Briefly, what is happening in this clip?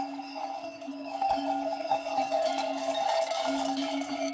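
Bells on a caravan of pack horses and mules ringing continuously as the animals walk by, many bells sounding at once with occasional sharper clangs.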